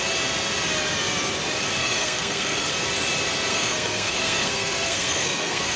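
Steady, unbroken machine hiss and whir with a faint high whine running under it.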